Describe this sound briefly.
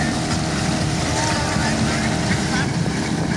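Steady drone of motorboat engines underway, the small Mercury 15 hp outboard on the Lund running at speed close alongside together with the camera boat's own engine, over the rush of water and wind.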